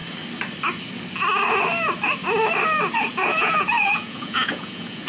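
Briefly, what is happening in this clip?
Newborn baby crying in repeated bursts with short pauses between them, while being washed with a cloth.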